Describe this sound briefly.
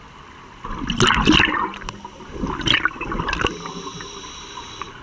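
Scuba breathing through a regulator underwater.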